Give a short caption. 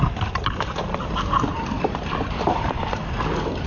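Footsteps crunching through dry leaf litter and twigs, with brush snapping and scraping: irregular crackles and snaps over a steady low rumble.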